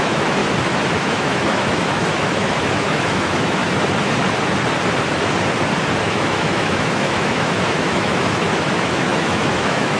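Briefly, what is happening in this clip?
A narrow waterfall pouring onto rocks and running off over the stones below: a steady, even rush of falling and splashing water.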